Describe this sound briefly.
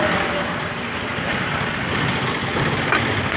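Small sharp clicks of metal tweezers against the plastic and circuit board of a phone as its charging-port sub-board is pried loose and lifted out.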